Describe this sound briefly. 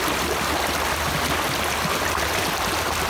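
Shallow rocky creek running steadily over stones and riffles, a constant rushing babble of water.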